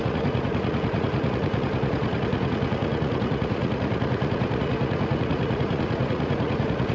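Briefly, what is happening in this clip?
John Deere 50 tractor's two-cylinder engine running steadily under load while driving a PTO-driven John Deere wheat binder, with the binder's machinery clattering along.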